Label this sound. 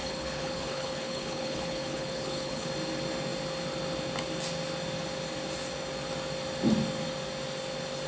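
hum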